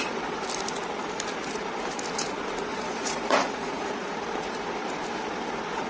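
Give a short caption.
A small cardboard product box handled by hand on a wooden table: a few sharp taps and clicks over a steady low hiss.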